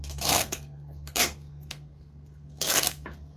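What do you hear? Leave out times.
Duct tape being ripped off the roll in repeated short strips and pressed onto a football.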